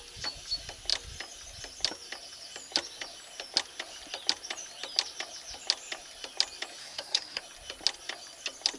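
Steady clicking, about two or three clicks a second, from a 1956 Lister LD1 diesel engine being worked by hand to prime its freshly filled oil before a cold start.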